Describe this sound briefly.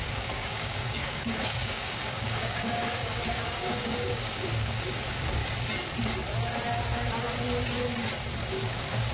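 Curry base sizzling in a metal kadai.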